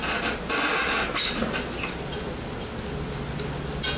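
Hands handling a small plastic graphics card fan: scratchy rubbing and rustling for the first second and a half, then quieter, with a single sharp click about four seconds in.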